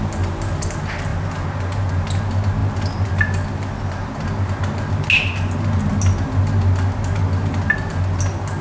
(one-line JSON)
{"title": "Chapel of the Chimes, Oakland, CA, USA - Chapel of the Chimes Fountain", "date": "2016-01-10 03:15:00", "description": "Recorded with a pair of DPA 4060s and a Marantz PMD661", "latitude": "37.83", "longitude": "-122.25", "altitude": "51", "timezone": "America/Los_Angeles"}